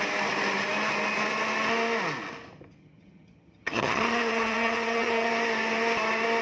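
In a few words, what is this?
blender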